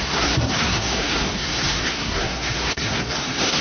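Gloved hand rubbing spice marinade into raw chicken pieces in a steel bowl: wet squishing with plastic-glove crinkle, coming in a few short spells.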